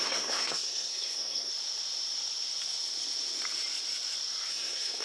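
Steady, high-pitched chorus of insects droning, with a couple of faint clicks in the first second.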